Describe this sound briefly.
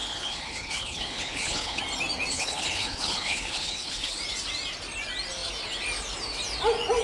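A steady, busy chatter of many birds chirping and twittering, high-pitched.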